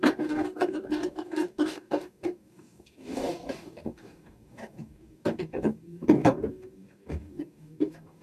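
Kitchen clatter: light clinks, taps and knocks of dishes and utensils being handled at a counter, with a loud knock about six seconds in, over a faint steady hum.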